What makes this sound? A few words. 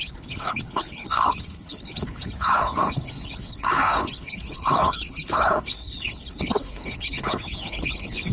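chicken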